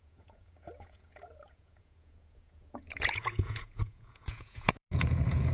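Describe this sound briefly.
Water slapping and splashing against a small aluminium fishing boat, with knocks from handling, as a largemouth bass is landed by hand at the gunwale.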